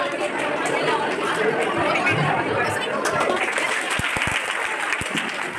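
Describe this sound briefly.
Many people chattering at once in a large hall, a dense murmur of overlapping voices.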